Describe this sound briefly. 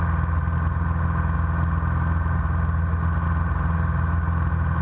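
Single-engine light aircraft's engine and propeller running steadily in flight, heard inside the cockpit.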